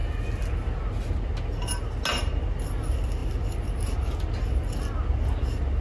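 Hands firming potting soil around a newly set plant in a planter, with faint scraping and rustling, over a steady low rumble. One sharp click comes about two seconds in.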